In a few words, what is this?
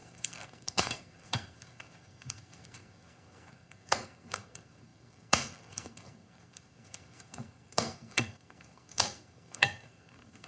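kitchen knife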